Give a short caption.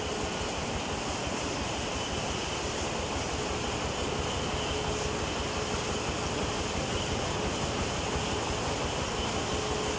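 Organic fertilizer production line machinery running steadily: conveyors and a rotary drum screen giving an even mechanical noise, with a faint hum that comes and goes.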